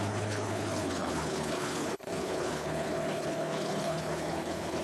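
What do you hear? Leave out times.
A boat's motor running steadily, its engine hum shifting in pitch and loudness a few times.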